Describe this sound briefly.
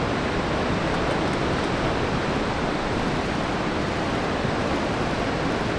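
Ocean surf breaking and washing in, a steady rush of noise with small swells in loudness.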